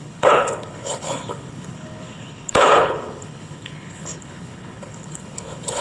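Kitchen knife chopping raw chicken on a wooden board: two sharp chops about two seconds apart, with a few light knocks of the blade in between.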